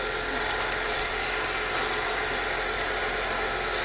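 Wet 600-grit abrasive pad rubbing on a CA-glue-finished pen blank spinning on a wood lathe: a steady, soft hiss over the lathe's low running hum.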